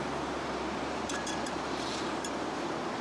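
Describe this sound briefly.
Small MSR PocketRocket canister stove burning steadily on butane-propane gas, an even hiss of the burner flame.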